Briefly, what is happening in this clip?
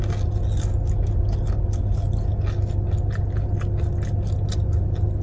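Biting into and chewing a deep-fried crab rangoon dipped in sweet and sour sauce, close to the microphone: crisp crunches of the fried wonton wrapper with wetter chewing.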